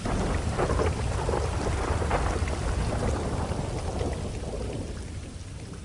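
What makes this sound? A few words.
thunder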